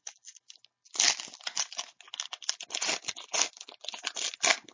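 Clear plastic crinkling as a football trading card is handled and slipped into a plastic sleeve: a run of quick, close crackles that picks up after a short lull about a second in.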